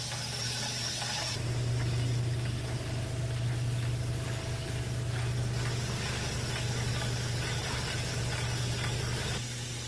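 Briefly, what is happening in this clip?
Honing bench running, its hone spinning inside an oil-flooded cast-iron steam engine cylinder: a steady machine hum under a hiss of oil and stones scraping the bore.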